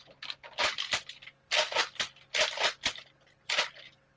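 Nerf dart blaster being primed and fired over and over with the wrong kind of ammo loaded: a quick series of sharp plastic clacks and snaps, many in close pairs. The blaster jams.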